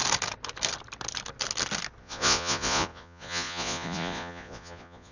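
A cracker box's plastic inner bag being torn open and crinkled by hand, in irregular bursts of crackling that thin out near the end.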